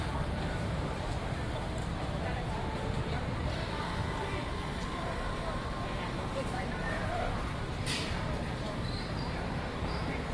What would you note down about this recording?
Walking through the traditional market, Please turn up the volume a little. Binaural recordings, Sony PCM D100+ Soundman OKM II